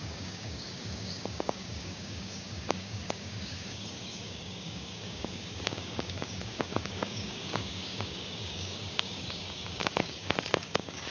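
Outdoor ambience: a steady background hiss with faint short bird chirps and many sharp clicks, the clicks coming thickest in the second half.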